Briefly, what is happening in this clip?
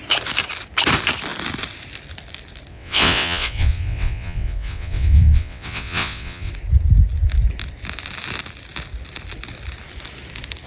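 Knife spine scraped down a ferrocerium rod in a series of separate rasping strikes, throwing sparks onto a tinder plug, with low rumbles in between.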